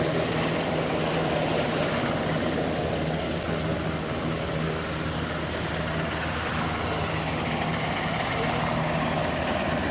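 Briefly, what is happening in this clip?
UH-60J rescue helicopter hovering overhead for a hoist lift; its rotor and turbine engines make a steady drone.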